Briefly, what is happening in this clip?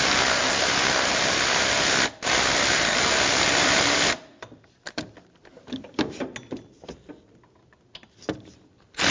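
Power tool turning a 14 mm socket on an extension, spinning out engine-mount bolts.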